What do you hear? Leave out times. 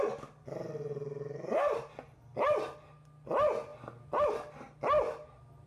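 Border Collie barking in warning at a cat.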